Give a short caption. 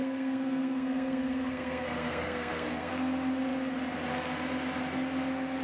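Heavy diesel machinery running steadily with a loud drone.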